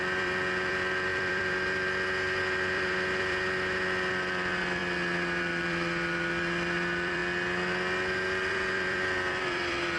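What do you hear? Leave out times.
Ultralight trike's engine running steadily in flight.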